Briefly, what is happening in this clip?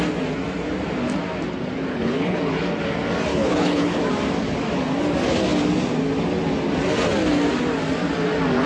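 Several winged 410 sprint cars racing on a dirt oval.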